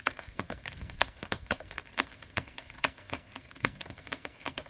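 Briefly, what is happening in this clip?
Cat clawing a corrugated cardboard scratcher.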